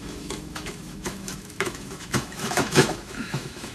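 A large kitchen knife cutting along the packing tape of a cardboard shipping box, making irregular scratchy clicks and scrapes.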